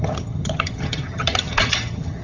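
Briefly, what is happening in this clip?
Old motorcycle quick-shifter wiring loom being pulled by hand out of a taped wiring harness: a run of short crackles and rustles of wires and electrical tape.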